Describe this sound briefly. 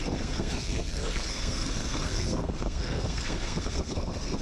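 Steady wind rush and rumble on an action camera's microphone, with a mountain bike rolling over a dirt singletrack.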